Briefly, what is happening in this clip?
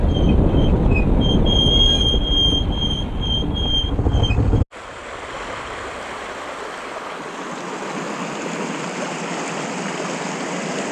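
Dirt bike rolling down a rocky trail, its engine and tyres rumbling, with a high squeal that comes and goes.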